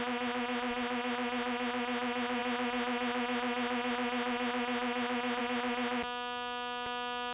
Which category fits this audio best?
Sound effects > Objects / House appliances